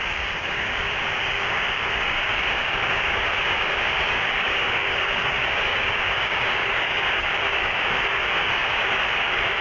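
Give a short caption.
Steady hiss of the T-45 jet's intercom and radio audio feed: an even rush of noise, thin like a telephone line, with a faint low steady tone under it and no voices.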